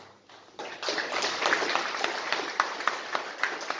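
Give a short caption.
Audience applauding.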